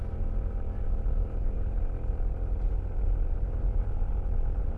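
Yamaha NMAX scooter's single-cylinder engine running at a steady cruising speed, heard over a heavy low wind rumble on the microphone while riding.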